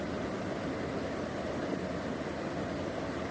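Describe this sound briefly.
Mountain stream rushing over boulders and spilling down a low rocky cascade: a steady, even rush of water.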